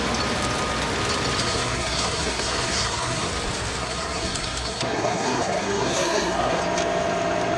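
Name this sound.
tractor engine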